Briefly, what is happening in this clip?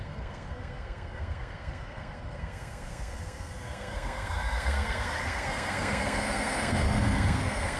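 Northern Rail Class 156 diesel multiple unit pulling out and passing close by, its underfloor diesel engines running under power.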